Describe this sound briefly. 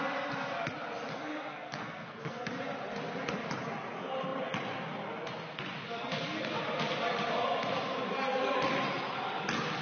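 Basketball bouncing on a hardwood gym floor during a pickup game, with the players' indistinct calls and talk mixed in.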